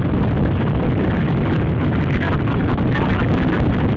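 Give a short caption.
Many off-road motorcycle engines and a quad bike's engine running together, a loud, steady mass of engine noise.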